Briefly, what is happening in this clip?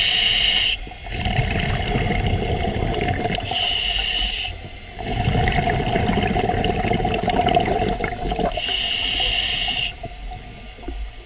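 Scuba diver breathing through a regulator underwater: a short hiss with each inhale.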